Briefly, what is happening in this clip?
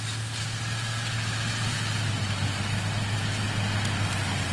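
Pickup truck driving slowly across a grass field towing a loaded round-bale trailer, its engine a steady low hum under outdoor noise.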